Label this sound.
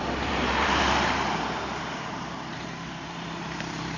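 road traffic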